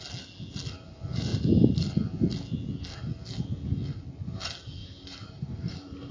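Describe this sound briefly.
Battery-powered pole hedge trimmer running as it cuts the tips of pigeon pea plants: a small electric motor hum with irregular clattering clicks of the cutter against the stems and leaves.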